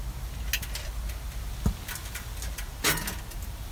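A small metal kettle being moved and set down on a woodstove top: a few light clinks of its handle about a second in, then one sharp metal clank with a short ring about three seconds in as it lands on the stove.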